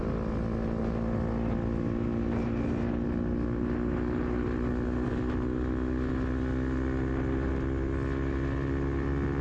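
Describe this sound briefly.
Motorcycle engine with a modified loud exhaust, running under way. The note rises and falls with the throttle and steps down with a few gear changes.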